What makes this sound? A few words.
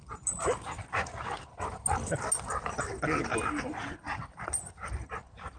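dog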